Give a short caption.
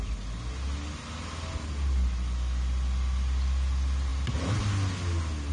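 Car engine revved from the accelerator pedal.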